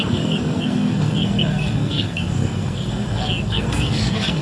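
Small birds chirping, many short high chirps that come thicker in the last second or so, over a steady low background rumble.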